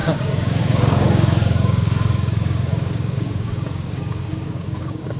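A vehicle engine running, growing louder about a second in and then slowly fading away as it passes.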